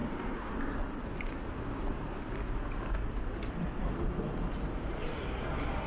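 Outdoor urban ambience: a steady low rumble under a dense hiss, rising and falling in loudness, with a few faint clicks.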